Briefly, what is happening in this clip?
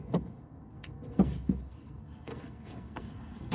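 Handling noise of a car window regulator being worked into the door: irregular light knocks and clicks of the regulator.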